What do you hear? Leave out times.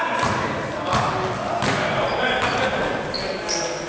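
Indoor basketball game: the ball bouncing on the hard court in repeated sharp knocks, with players calling out to each other. Everything echoes in a large sports hall.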